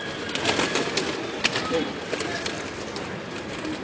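Madrasi high-flyer pigeons in a loft cooing, with a quick run of sharp clicks and rustles in the first second or so as birds move and flap and one is handled.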